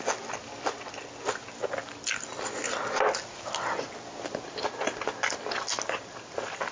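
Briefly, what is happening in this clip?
Person eating a Korean home meal, close-miked: irregular chewing and biting, with many sharp crisp clicks and crunches.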